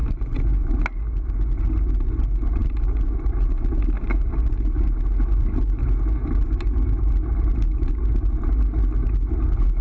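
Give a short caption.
Steady, loud rolling rumble of a scooter's tyres on a gravel road, mixed with wind buffeting the mounted microphone.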